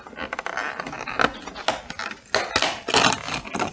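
Fingers scratching at and prying open a perforated cardboard advent calendar door: irregular scraping with a run of sharp clicks and small tearing cracks as the perforations give, the sharpest about two and two and a half seconds in.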